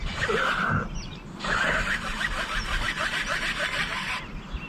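Fishing reel being cranked to bring in a hooked bass: a faint, rhythmic rasp of small ticks, about five a second, from about one and a half seconds in until near the end.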